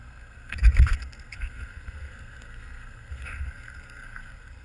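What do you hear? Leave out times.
Snowmobile engine idling at low level.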